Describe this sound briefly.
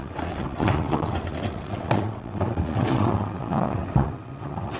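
Pakmor rear-loader garbage truck on a Crane Carrier LET2 chassis at work. Plastic carts and lids knock and clatter against the hopper and semi-automatic tipper.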